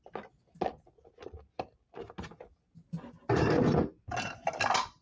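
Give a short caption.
Plastic toy dishes, cups and play food clattering and knocking together as they are picked up by the handful. The knocks and rattles come in irregular clusters with short pauses between.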